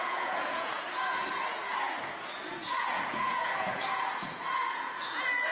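Live basketball play in a gym: the ball bouncing on the hardwood court, sneakers squeaking in short high chirps, and crowd voices echoing in the hall.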